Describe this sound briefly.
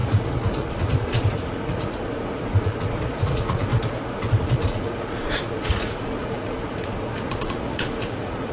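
Typing on a computer keyboard: irregular runs of key clicks, over a faint steady electrical hum.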